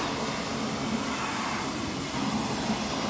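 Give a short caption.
Annovi Reverberi plunger-pump high-pressure washer (7.5 hp, 250 bar) spraying a jet of water against a car's wheel and bodywork: a steady, dense hiss, with the pump motor running underneath.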